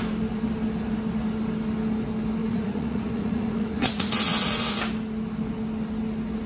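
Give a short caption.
MIG welder laying short tack welds on the rusted rear wheel arch of the car's quarter panel.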